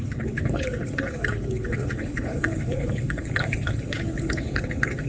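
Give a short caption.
Cat licking a shallow ceramic food dish: a quick, continuous run of small wet lapping clicks from its tongue.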